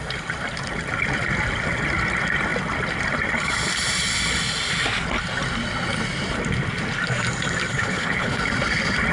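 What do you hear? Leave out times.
Scuba diver breathing through a regulator underwater.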